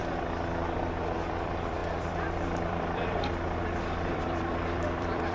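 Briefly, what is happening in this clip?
A steady, low engine drone holding several constant tones, under the continuous murmur of a large outdoor crowd.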